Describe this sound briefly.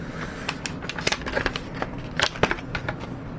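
Paper and plastic packaging handled by hand: irregular crinkles, rustles and sharp clicks.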